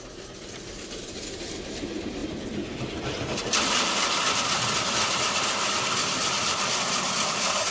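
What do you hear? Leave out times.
High-pressure water jets of a Futura SSA touchless car wash spraying the car, heard from inside the cabin. The spray comes and goes in passes as the gantry moves over the car.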